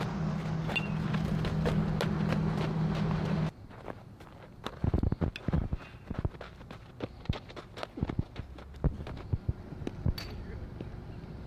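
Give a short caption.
Outdoor field sound with a steady low hum and scattered clicks.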